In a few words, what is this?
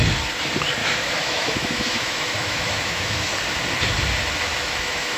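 background noise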